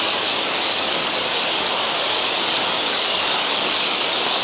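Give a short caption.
Talakona Falls, a tall waterfall cascading over a rock face: a steady, even rush of falling water.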